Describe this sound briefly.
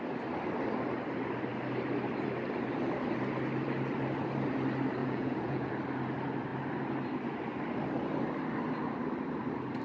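City street traffic: a steady rush of passing cars.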